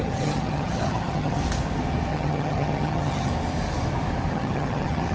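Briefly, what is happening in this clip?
Conveyor pizza oven running: a steady low rumble with a constant hum tone from its blower. A couple of faint metallic clicks come early as the pan is set onto the wire conveyor belt.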